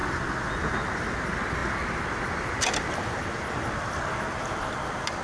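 Steady rushing noise of open-air ambience on a fishing boat's deck, with a sharp click about two and a half seconds in and a fainter click near the end.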